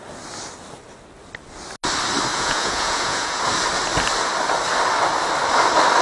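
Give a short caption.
Light handling rustles.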